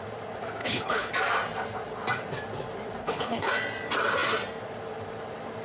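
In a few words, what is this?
kitchen utensils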